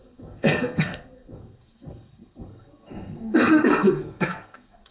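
A person coughing close to the microphone: two quick coughs about a second in, then a louder fit of three or four coughs about three and a half seconds in.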